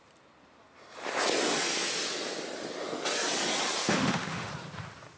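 Fireworks going off: a loud rushing hiss starts about a second in and surges again around three seconds in. There is a sharp low bang near four seconds, then the hiss fades away.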